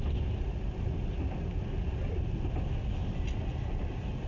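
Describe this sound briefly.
Passenger train running at speed, heard from inside the carriage: a steady low rumble of wheels on rails.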